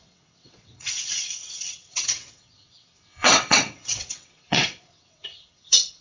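A board laid down on a plastic table and a small folding metal stove set onto it: a scraping rustle, then a handful of sharp knocks and clacks, the loudest about three seconds in.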